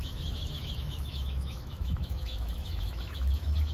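Small birds chirping faintly and repeatedly over a steady low rumble.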